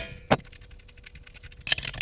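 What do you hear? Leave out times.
Irregular metallic clicks, clinks and scrapes of a screwdriver and small steel parts as a hydraulic floor jack is worked on by hand.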